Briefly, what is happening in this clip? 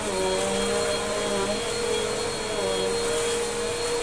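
Bissell upright vacuum cleaner running on carpet.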